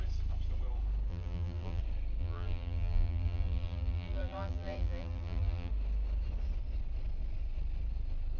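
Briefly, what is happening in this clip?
Steady, loud low rumble of the motor yacht's diesel engine heard from the wheelhouse.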